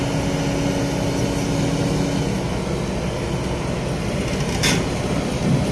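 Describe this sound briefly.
Kobelco SK220 hydraulic excavator's diesel engine running steadily as the machine crawls on its tracks onto a lowbed trailer.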